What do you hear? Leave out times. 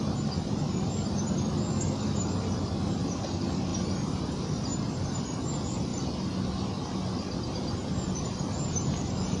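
Outdoor ambience: a steady low rumble with faint, scattered high chirps.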